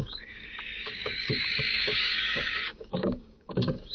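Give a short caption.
Barn owls fighting inside a wooden nest box.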